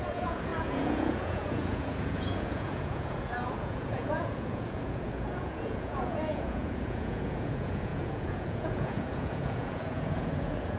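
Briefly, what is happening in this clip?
Street traffic: cars and motorbikes passing at low speed.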